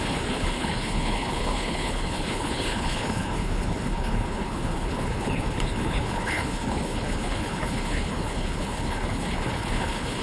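Steady low rumble of a sportfishing boat under way: engine drone mixed with water washing along the hull.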